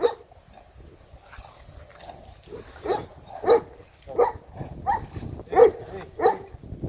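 Short, sharp animal calls: one just after the start, then a run of six about two-thirds of a second apart.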